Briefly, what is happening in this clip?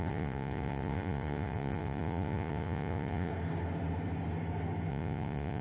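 Crawler bulldozer's diesel engine running steadily under load as it pushes sand, a constant low drone.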